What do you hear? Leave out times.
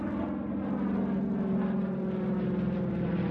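Grumman TBM Avenger's Wright R-2600 Cyclone 14 radial engine and propeller droning in flight overhead.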